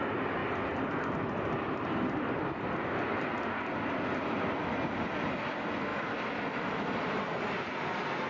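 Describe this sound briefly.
A formation of Frecce Tricolori Aermacchi MB-339 jet trainers flying past, their jet engines making a steady, loud noise.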